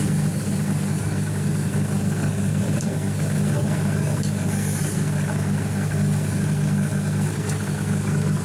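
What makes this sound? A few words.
water pump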